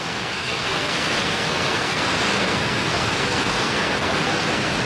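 Ocean surf breaking and washing up the shore: a steady rush that swells about a second in and is loudest around the middle.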